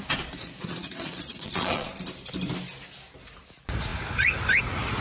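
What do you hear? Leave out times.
Keys jangling on their ring and a run of sharp clicks from the cylinder lock of a metal front door as it is locked with a key.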